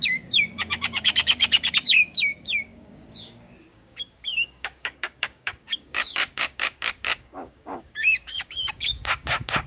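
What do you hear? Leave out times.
Javan myna singing.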